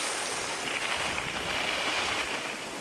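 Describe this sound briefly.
Wind rushing over the microphone of a camera carried by a moving skier, mixed with skis scraping and hissing over packed snow on the descent. The noise is steady and rough, swelling and fading with the turns.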